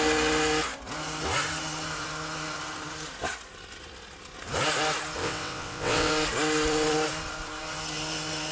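Stihl petrol hedge trimmer's small engine revved in repeated short bursts as it cuts, each time rising quickly from idle to a steady high pitch and dropping back. It is quietest around three and a half seconds in.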